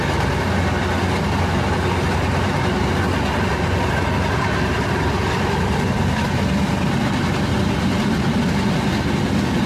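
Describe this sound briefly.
Fairmont M19 rail speeder's single-cylinder two-stroke engine running steadily under way, with its wheels rolling on the rails.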